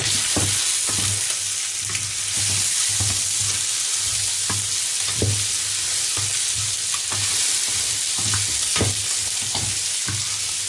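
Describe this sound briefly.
Onions, blanched almonds and boiled eggs sizzling in a non-stick frying pan, stirred with a wooden spatula that knocks against the pan now and then.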